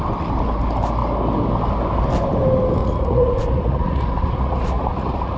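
Spinning reel being cranked steadily to bring in a hooked fish, with a faint click about every second, over a steady low rumbling wash of noise.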